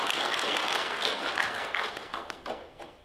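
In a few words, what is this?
applause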